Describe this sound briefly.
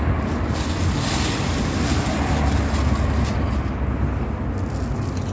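Steady low rumble with an even hiss over it: outdoor street background noise.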